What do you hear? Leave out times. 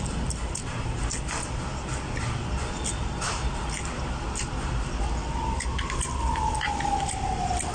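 Close-up chewing of a mouthful of food, with scattered light clicks of a spoon against a plastic food container, over a steady low background rumble.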